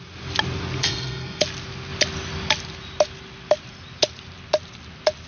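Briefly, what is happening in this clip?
Wooden pestle pounding red chilies in a clay mortar.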